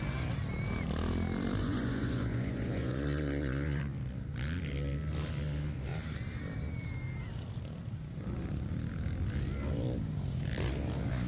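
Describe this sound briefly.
Motocross dirt bike engines revving hard on the track, their pitch rising and falling again and again through the whole stretch.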